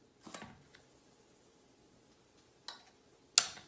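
A metal mesh sieve and a small metal bowl knocking against the rim of a stainless steel stand-mixer bowl while flour is sifted in: three short metallic knocks, the last and loudest near the end.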